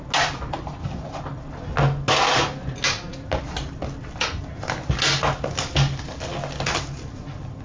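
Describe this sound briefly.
Hands opening and unpacking an Upper Deck The Cup metal card tin: irregular clicks, taps and knocks of the tin and its lid, with a few short scraping slides.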